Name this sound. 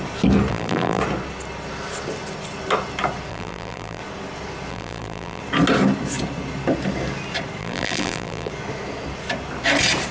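wood sanding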